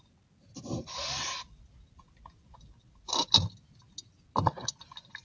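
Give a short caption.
Raccoons fighting: harsh hissing and growling in four bursts.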